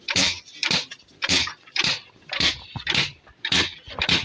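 Traditional carding bow being struck in a steady rhythm to fluff loose fibre: sharp strokes about twice a second, each with a brief ring, eight or so in a row.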